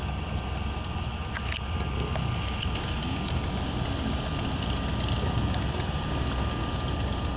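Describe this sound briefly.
Traffic: a steady low engine rumble.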